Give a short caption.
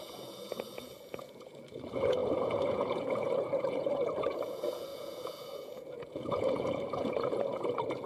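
Scuba diver breathing through a regulator underwater: a brief hiss on each inhale.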